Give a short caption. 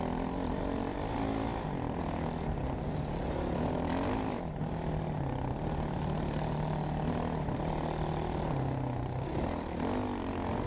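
Dirt bike engine heard close up from the rider's helmet while trail riding, its pitch rising and falling with the throttle.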